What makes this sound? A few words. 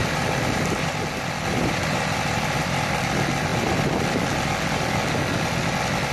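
machine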